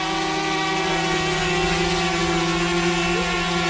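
Small folding quadcopter drone hovering close by, its propellers giving a steady whine.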